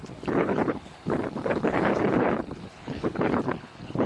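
Wind buffeting the camera microphone: a loud rushing noise that surges and drops in irregular gusts.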